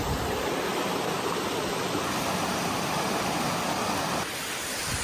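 Mountain stream running over bare rock slabs in small cascades: a steady rush of water, dropping slightly in level and changing in tone about four and a half seconds in.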